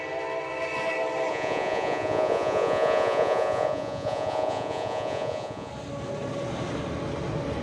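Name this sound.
freight train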